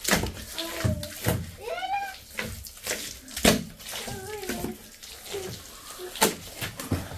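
Hand trowel scraping and slapping wet mud plaster along the base of a mud-built wood stove, in a series of short, irregular wet strokes. A few brief voice-like calls are heard in the background.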